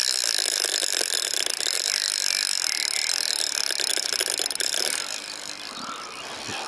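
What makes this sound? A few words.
fishing reel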